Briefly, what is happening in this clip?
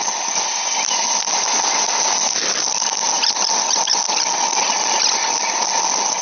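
Fast-forwarded sound of a bicycle ride: wind and road noise sped up into a high, hissy rush, dotted with quick squeaky chirps.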